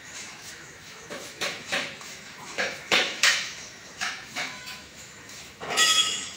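Wire-mesh rabbit cage rattling in a string of short knocks, then a brief high ringing squeak about five and a half seconds in.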